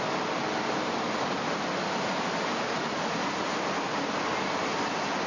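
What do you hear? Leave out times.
Steady rushing noise of the Seven Stars in Kyushu luxury train's cars rolling slowly past alongside the platform.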